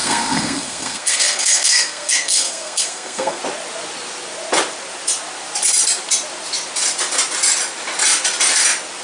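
Antlers of two sparring deer bucks clacking and rattling together in irregular sharp clicks, some single and some in quick clusters, starting about a second in.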